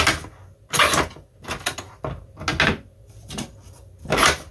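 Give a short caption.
3D-printed plastic Fowler flap rib and its lever linkage worked back and forth by hand, the plastic parts clacking and knocking in a string of separate sharp clicks with short pauses between them.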